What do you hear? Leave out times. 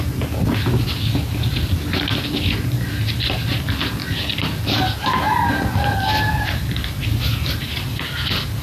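A sheet of paper being folded and creased by hand: faint rustling and small scattered clicks as the fingers press the folds.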